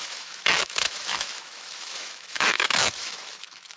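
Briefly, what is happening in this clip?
Duct tape being pulled off the roll in several short, loud rips as it is wrapped around a plastic garbage-bag sleeve, with the thin plastic bag crinkling between the rips.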